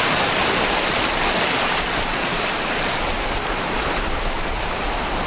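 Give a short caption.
River rapids churning and rushing around an inflatable raft as it runs through a riffle of whitewater, with wind rumble on the microphone.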